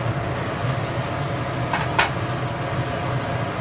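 Eggplant slices frying in oil in a pan: a steady sizzle, with one brief click about two seconds in.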